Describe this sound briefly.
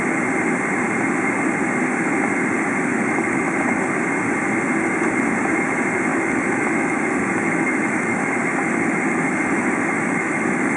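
Boeing 777-300's turbofan engines running at low taxi thrust, heard from inside the cabin: a steady rumble and hiss with a thin, high, even whine.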